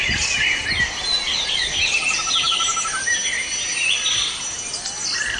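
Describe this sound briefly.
Dense chorus of many forest birds calling at once: overlapping chirps, whistles and short trills.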